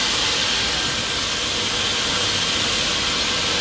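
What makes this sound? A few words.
CNC machine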